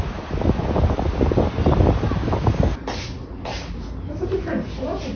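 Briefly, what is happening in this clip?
City street traffic: a steady rumble of engines, with a coach bus in the street.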